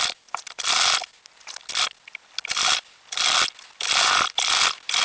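Hands rubbing and smoothing woven fabric as it is folded and pressed flat on the sewing machine bed: a series of short, soft rubbing strokes with small pauses between them.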